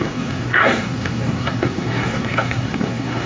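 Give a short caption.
Newborn Bull Pei puppies nursing.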